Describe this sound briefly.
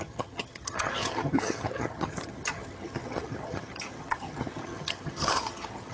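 Close-up eating sounds: wet chewing and lip smacks as a mouthful of rice and omelet curry is eaten by hand, in a run of short, irregular clicks, with soft squishing as fingers mix rice and curry on a wooden plate.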